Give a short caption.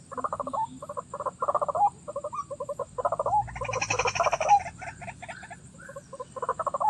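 White-breasted waterhen (ruak-ruak) calling.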